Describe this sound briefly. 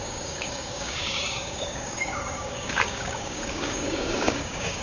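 Water splashing and dripping as a cast net is handled in a shallow creek, with scattered short splashes.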